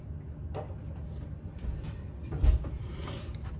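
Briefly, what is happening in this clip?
A spoon clinking and scraping against a ceramic bowl as tuna salad is stirred: irregular sharp taps.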